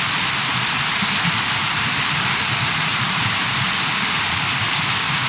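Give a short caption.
Steady rush of river rapids, an even roar of white water with no break.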